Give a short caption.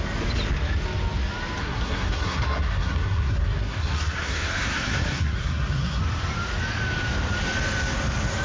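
Diesel engines of heavy earthmoving machines running, a deep steady rumble.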